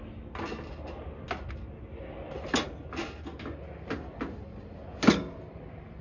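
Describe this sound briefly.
Sheet-metal dead-front cover of an Eaton CH breaker panel being fitted back on: scattered metal clicks and clanks.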